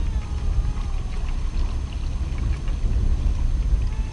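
Wind buffeting the microphone over waves washing against shoreline rocks: a steady low rumble.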